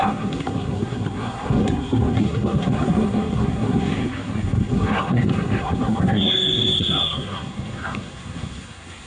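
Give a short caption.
Voices calling out across an outdoor football pitch, with wind buffeting the microphone.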